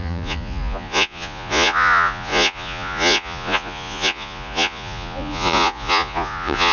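Crows cawing several times in short harsh calls, over repeated sharp knocks about one or two a second; a low rumble stops about half a second in.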